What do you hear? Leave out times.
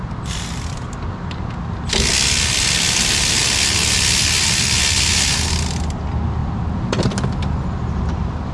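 Brake work at a truck's front wheel: sharp metal clicks and taps as the caliper and its bracket are handled and fitted over the rotor.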